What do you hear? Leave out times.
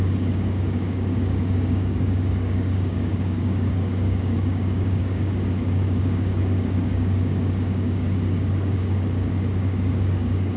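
Cessna Caravan's single turboprop engine and propeller heard inside the cabin in flight: a loud, steady drone with a strong deep hum that does not change.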